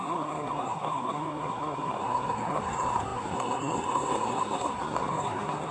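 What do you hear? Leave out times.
Aquarium pump running steadily: a constant low hum under an even rushing noise.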